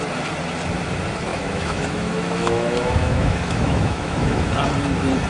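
A motor vehicle passing on the road: its engine note rises over a second or two, then a low rumble swells and fades, over a steady low hum.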